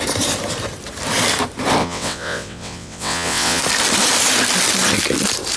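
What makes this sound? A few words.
bubble wrap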